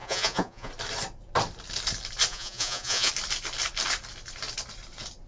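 Clear plastic card sleeve or wrapper crinkling and rustling as trading cards are handled, a run of quick irregular crackles.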